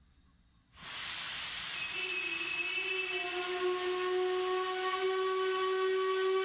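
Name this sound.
steam whistle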